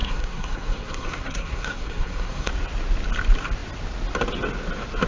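Light clicks and knocks of a plastic cooler lid and a crab net being handled as a crab goes into the cooler, over a low rumble of wind on the microphone. The sound cuts off suddenly near the end.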